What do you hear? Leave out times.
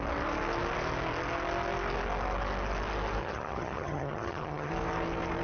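Motorcycle engine heard from on the bike while riding.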